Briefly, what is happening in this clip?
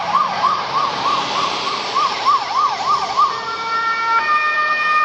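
Ambulance sirens on an emergency run.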